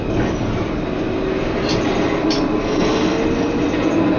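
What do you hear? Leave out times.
Lyon T1 tram running on its rails, a steady rumble broken by a few sharp clicks as the wheels pass rail joints and points.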